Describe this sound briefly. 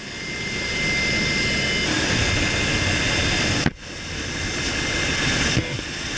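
EH-101 Merlin helicopter running in a hover, heard from its cabin: a steady rush of turbine and rotor noise over a high engine whine, broken by a few sudden brief dropouts.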